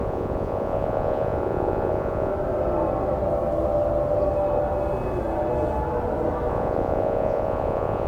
Hotel Jardins de la Koutoubia, Marrakesh, Marroko - early morning prayers
chants from very distant prayers early in the morning, recorded with Sony PCM-D100 with built-in microphones
Morocco, 25 November 2018, 05:28